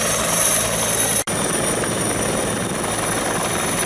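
Helicopter in flight, its rotor and engine running steadily, with a momentary dropout about one and a half seconds in.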